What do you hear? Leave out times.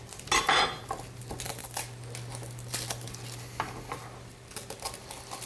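A kitchen knife knocking and scraping on a wooden chopping board while cutting into a garlic bulb.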